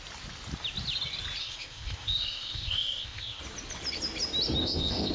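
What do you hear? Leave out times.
Small songbirds singing, a dense chorus of quick chirps and rapid trills, over a low rumbling background noise.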